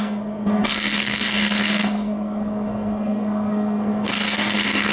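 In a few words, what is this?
welder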